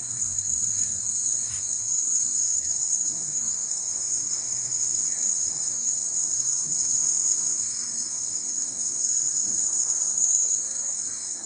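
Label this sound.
insects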